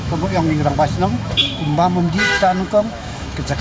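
A man talking against street traffic, with a brief vehicle horn toot about halfway through.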